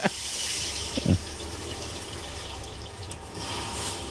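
Elephant foot yam strips sizzling as they deep-fry in a large wok of hot oil: a steady, hissing sizzle that swells a little near the end.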